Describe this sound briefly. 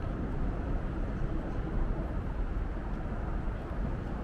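Steady traffic rumble from vehicles on the elevated motorway overhead, a continuous heavy low-end drone with no single vehicle standing out.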